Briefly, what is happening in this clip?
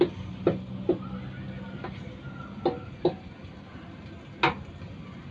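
Wooden spatula stirring pork cubes in a stainless steel wok, knocking and scraping against the pan at irregular moments, over a steady sizzle as the pork sautés.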